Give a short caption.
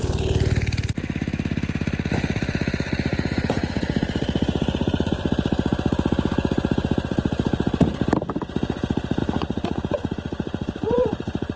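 A single Tecumseh four-horsepower engine on an old Homelite Spitfire go-kart running with a fast, even firing beat.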